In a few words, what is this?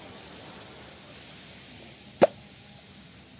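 coconut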